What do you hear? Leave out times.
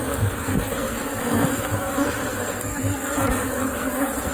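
Honeybee colony buzzing steadily around the opened comb.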